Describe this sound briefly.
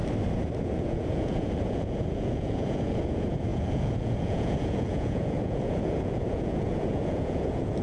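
Suzuki GSX1400 inline-four motorcycle cruising at steady motorway speed: heavy wind rush on the microphone over the engine's steady low hum.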